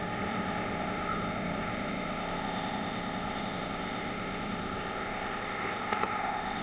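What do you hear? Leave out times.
Motorboat engine running flat out, loud and steady.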